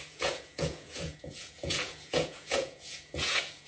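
A spoon scraping and stirring stiff tart dough around a plastic mixing bowl, in short, even strokes about two a second.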